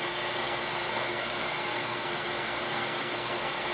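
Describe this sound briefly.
Bench grinder's motor and wheel running with a constant whir and a steady hum as small plastic slider pieces are held against the wheel and shaped.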